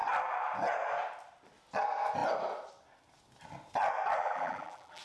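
Dog barking in three loud bouts, each starting sharply and lasting about a second, about two seconds apart.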